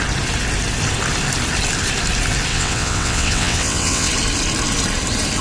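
Water from a garden hose pouring into a large metal pot of fresh mint and dragonhead leaves: a faint, steady splashing.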